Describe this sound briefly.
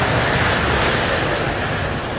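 Boeing 737-800's CFM56-7B jet engines at takeoff power on the runway roll, a steady roar that fades as the airliner pulls away, its higher hiss dying off first.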